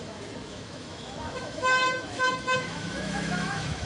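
A vehicle horn honking three short times, starting about two seconds in, followed by a low engine hum near the end.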